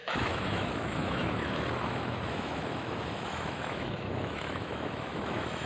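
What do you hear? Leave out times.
Hand-held electric drill with a twist bit boring through steel angle iron.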